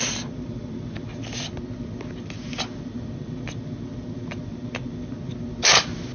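Cat sneezing twice in quick succession near the end, two sharp bursts under a second apart, with a few faint sniffs before; the cat has a cold.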